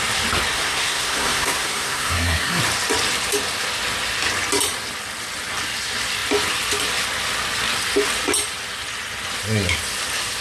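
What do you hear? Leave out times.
Chicken gizzards, onion and garlic sizzling in a stainless steel pan as a metal spoon stirs them, clinking and scraping against the pan at irregular moments.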